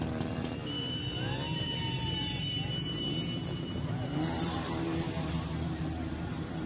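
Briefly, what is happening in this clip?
Many scooter and small motorcycle engines running and revving as a convoy rides slowly past at close range, the engine notes rising and falling as each bike passes.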